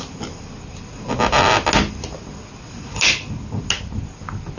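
A plastic card scraping as it is worked into the edge of a Samsung Galaxy S4's frame, with sharp clicks about one and a half, three and three and a half seconds in; the click near the middle is the loudest.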